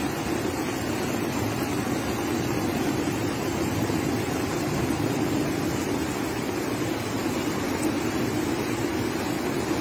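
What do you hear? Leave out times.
Flash flood of muddy water rushing past in a broad torrent: a loud, steady rush of water noise that holds without a break.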